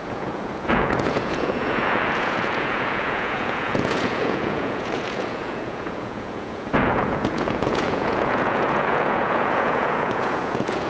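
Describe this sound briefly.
A dense, continuous barrage of fireworks, many bangs and crackles running together without a break.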